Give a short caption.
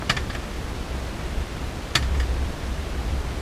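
A few irregular light clicks and ticks from handling an ice-fishing rod and reel, over a low steady rumble.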